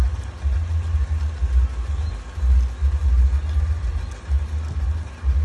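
Low, uneven rumble that swells and fades every second or so.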